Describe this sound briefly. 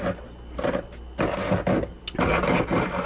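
Metal spoon chipping and scraping at thick frost caked inside a mini freezer.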